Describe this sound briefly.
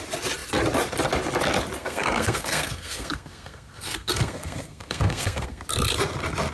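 A cardboard box being opened and handled by hand: irregular scraping, sliding and knocking of cardboard flaps and the inner insert.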